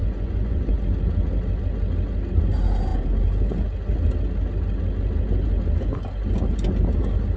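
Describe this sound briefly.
Old pickup truck's engine running as it drives over rough ground, heard from inside the cab.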